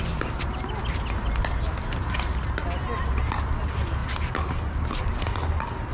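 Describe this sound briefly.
Pickleball play: sharp pops of paddles hitting the plastic ball and the ball bouncing on the hard court, coming at an irregular pace throughout, over a steady low rumble.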